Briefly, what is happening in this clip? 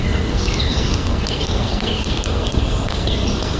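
Woodland birds chirping and calling throughout, with short whistled notes that fall in pitch, over a low steady background rumble. Sharp single cracks or clicks come at irregular intervals, about a dozen in all.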